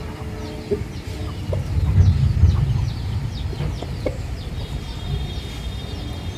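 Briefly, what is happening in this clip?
Chickens clucking in a yard as an Aseel rooster forages.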